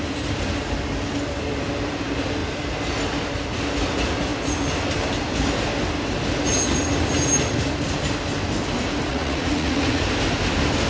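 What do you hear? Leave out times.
Autorack freight cars rolling past at steady speed, wheels rumbling and clattering on the rails.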